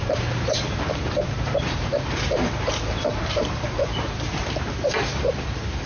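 Piglets grunting in a quick series of short grunts, about two or three a second, with a brief pause shortly before the end.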